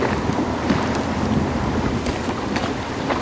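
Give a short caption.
Canoe under way on an electric trolling motor: steady water sound along the hull and wind on the microphone, with a faint steady hum from the motor.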